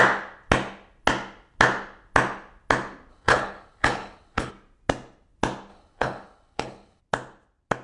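A steady run of sharp single knocks or claps, just under two a second, each with a short ringing tail, slowly getting quieter.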